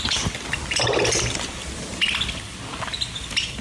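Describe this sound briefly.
Budgerigars squabbling over food: short harsh chirps and squawks.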